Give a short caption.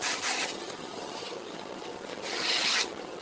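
A freshly sharpened kitchen knife slicing down through a sheet of paper held in the air, three strokes each making a short, dry hissing rasp: a paper-cutting sharpness test.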